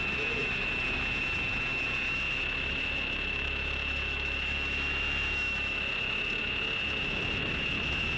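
Onboard sound of a T-Rex 550 flybarless RC helicopter in flight: a loud, steady rushing of rotor and airframe noise under a constant high-pitched whine.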